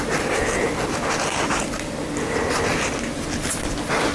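A cloth rag rubbing and wiping a metal rotary-table part makes a faint, scratchy rustling. A single sharp click comes a little before the end.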